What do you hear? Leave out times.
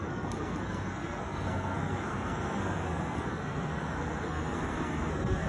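City street traffic: a steady hum of motor vehicles and tyres on the road.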